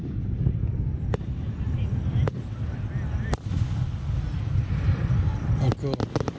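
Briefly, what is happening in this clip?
Aerial fireworks shells bursting: a series of sharp booms and crackles at irregular intervals over a steady low rumble.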